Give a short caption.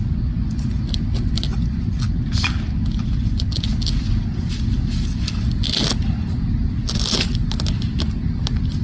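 Sulcata tortoises biting and tearing at flower petals and lettuce leaves.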